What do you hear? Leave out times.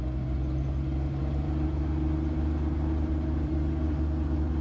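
1975 Jeep CJ5's engine running as the Jeep drives along a gravel trail, its note stepping up and down several times as it climbs and settles.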